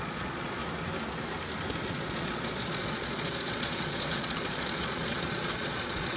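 Canon electric motor and MSC gearbox driving a Finney A4 model locomotive chassis on a rolling road: a steady whirr of motor and gears with a hiss, growing louder about two and a half seconds in.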